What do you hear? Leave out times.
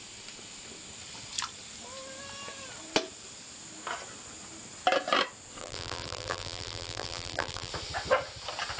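Insects chirring in a steady high drone, with scattered clinks and taps of bowls and chopsticks at a meal.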